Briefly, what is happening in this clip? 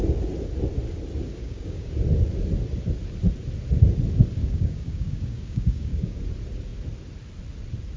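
Steady rain falling through a thunderstorm, with low rolls of thunder.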